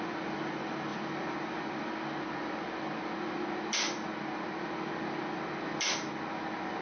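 Otis scenic elevator cab travelling slowly upward: a steady hum with a few held tones. Two brief high hisses break in, about three and a half and five and a half seconds in.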